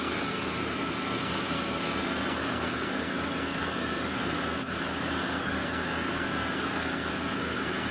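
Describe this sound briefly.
An engine running steadily at constant speed, with an even low hum and a fast regular pulse.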